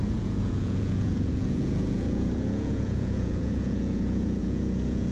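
Kawasaki KFX 700 quad's V-twin engine running under way, heard from on board, with small rises and falls in revs.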